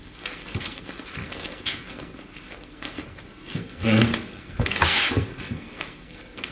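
A sheet of paper rustling and crackling as a letter is unfolded and handled, loudest about three and a half to five seconds in.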